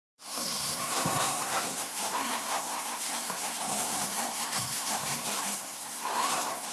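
Grapes being pounded with a stick to make must: wet squashing and sloshing with irregular knocks over a steady hiss, starting abruptly about half a second in.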